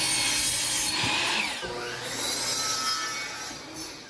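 DeWalt sliding compound miter saw running and cutting through a wooden board to length, the pitch of the cut shifting as the blade goes through. The sound dies away near the end.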